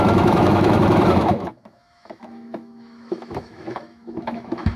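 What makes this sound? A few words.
sewing machine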